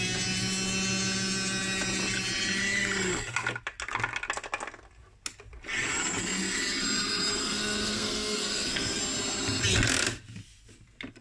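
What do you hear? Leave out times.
Plastic clicking and rattling as the bin lifter of a toy garbage truck is worked by hand with a small yellow wheelie bin.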